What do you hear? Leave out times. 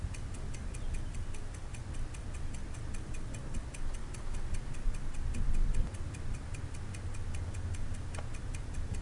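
A clock ticking with a quick, even beat over a steady low rumble.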